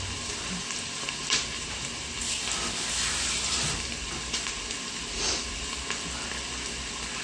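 Onions and garlic sizzling on the sauté setting of an electric multicooker: a steady soft hiss. There is one sharp click about one and a half seconds in, and a few fainter ticks later.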